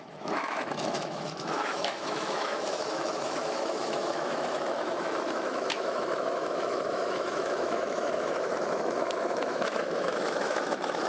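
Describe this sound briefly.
Skateboard wheels rolling over asphalt, a loud steady roar heard up close from a board being ridden.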